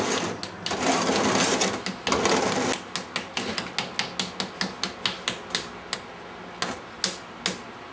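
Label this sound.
tapping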